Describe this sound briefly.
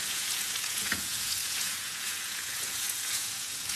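Lamb tripe in spiced oil sizzling in a nonstick wok over low heat while a silicone spatula stirs it.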